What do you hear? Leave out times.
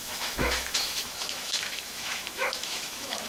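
Young puppies playing: scuffling and rustling on fleece bedding and toys.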